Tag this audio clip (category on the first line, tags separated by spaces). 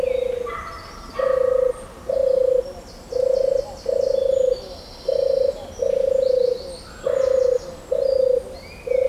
Soundscapes > Nature
birds birdsong field-recording forest nature spring turtle-doves